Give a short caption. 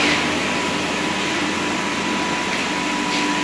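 Steady hum of packaging machinery running in the workshop, with a few short rustles and clicks from parts and plastic film being handled.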